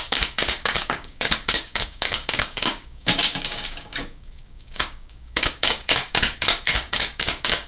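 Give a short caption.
A tarot deck being shuffled by hand.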